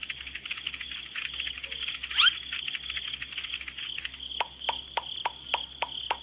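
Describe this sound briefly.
Steady, dense high-pitched chirring with rapid ticking, a nature ambience of insects.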